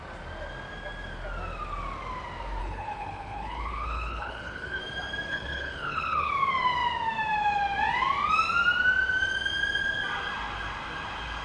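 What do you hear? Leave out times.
Emergency vehicle siren in a slow wail.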